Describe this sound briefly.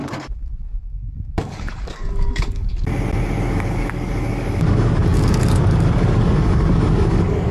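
A heavy steel train wheel rolls slowly along the rail with a steady low rumble, crushing objects with bursts of cracking and breaking.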